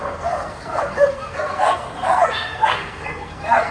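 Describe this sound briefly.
Dog barking and yipping over and over, short high barks coming in quick succession.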